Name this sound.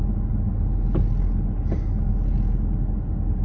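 ambient rumble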